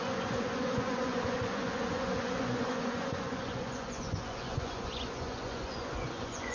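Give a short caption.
Steady hum of a large honey bee swarm flying around the entrance of the empty hive it is moving into.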